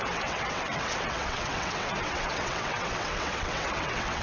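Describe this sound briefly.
Heavy rain falling steadily, a dense even hiss.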